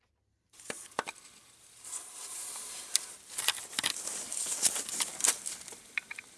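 Gloved hands handling the belt tensioner pulley and its bolt: rustling with scattered sharp metal clicks and knocks, starting about half a second in.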